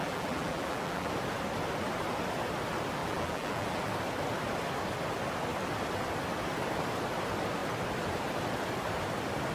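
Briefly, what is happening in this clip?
Steady rushing of flowing river water, an even noise with no change throughout.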